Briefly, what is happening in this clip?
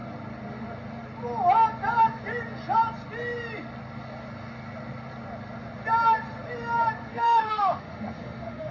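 A man's Albanian funeral lament (vajtim).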